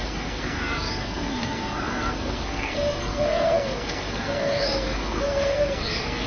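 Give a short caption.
Birds calling.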